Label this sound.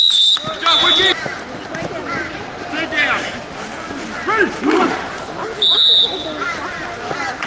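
whistle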